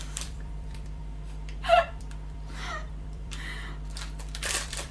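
Laughter: a short, high-pitched giggle about two seconds in, then breathy bursts of laughter near the end.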